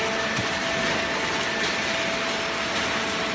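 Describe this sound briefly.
Horizontal hydraulic waste paper baler running: a steady machine hum with several held tones.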